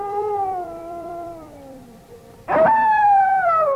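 Two long wolf howls, each sliding slowly down in pitch: the first is already sounding and fades out about two seconds in, and a second, higher and louder one starts just before three seconds in and ends near the end.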